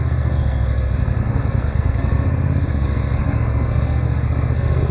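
Motorcycle engine running steadily at low revs, a loud, even low engine note.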